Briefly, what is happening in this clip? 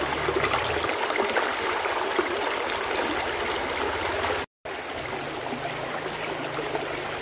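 Shallow stream running over rocks close to the microphone.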